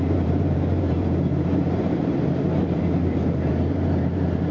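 Steady low drone of an Embraer EMB 120 Brasilia's twin turboprop engines and propellers, heard from inside the passenger cabin, with a strong low hum and a few steady tones above it.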